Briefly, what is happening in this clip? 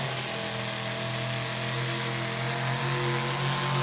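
Lifted pickup mud-racing truck's engine at full throttle: it revs up sharply at the launch.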